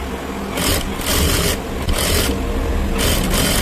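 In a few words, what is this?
sewing machine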